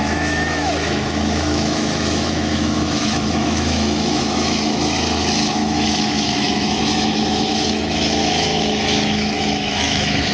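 Offshore racing powerboat's engines running hard as the boat accelerates away, a steady engine tone under the rushing of water and wind.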